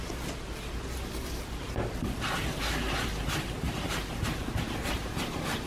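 Hands rolling a ball of whole-wheat bread dough against a wooden board: faint rubbing, with a run of quick strokes in the middle and a few soft knocks.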